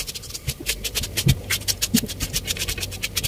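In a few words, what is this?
tapping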